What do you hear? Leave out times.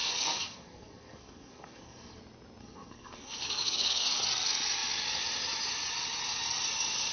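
Small electric motor and plastic gears of a toy radio-controlled truck whining steadily as it drives in reverse.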